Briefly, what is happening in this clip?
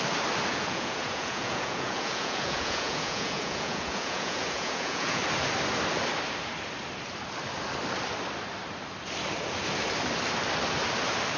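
Ocean surf.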